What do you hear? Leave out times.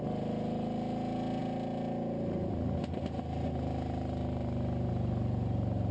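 Blueprint Engines 540 big-block Chevy V8 and its exhaust heard from beneath the moving truck. The engine note rises and falls several times.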